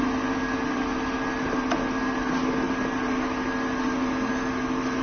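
Steady hum and whir from a 144 MHz power amplifier unit's cooling fans and power supply, idling on receive with no RF output. A light click about two seconds in.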